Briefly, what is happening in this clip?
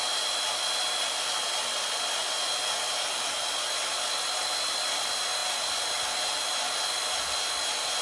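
Portable bandsaw running and slowly cutting through flat metal stock: a steady, unbroken machine hiss with a high whine over it.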